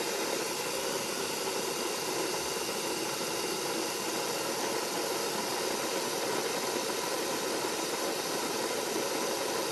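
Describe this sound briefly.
Electric burr coffee grinder grinding whole coffee beans, its motor running with a steady noise.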